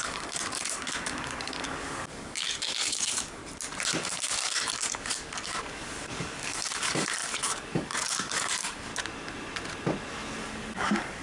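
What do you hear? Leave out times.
Close-up handling of paper and cardboard: irregular crinkles and rustles of paper truffle cups and a cardboard gift box, with scrapes as the box slides into its paper sleeve.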